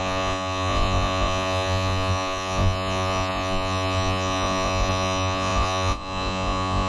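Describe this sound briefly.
Macaroni-making machinery running with a steady hum and a constant high whine.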